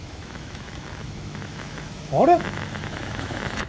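A faulty flat-screen TV giving off a steady crackling hiss that cuts off with a sharp click near the end: the set has just broken down. A man says a short 'huh?' about halfway through.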